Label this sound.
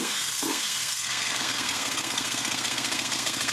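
ATV engine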